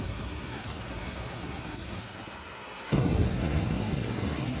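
Steady rain with low thunder rumbling. The rumble eases off, then a sudden loud thunderclap about three seconds in keeps rumbling on.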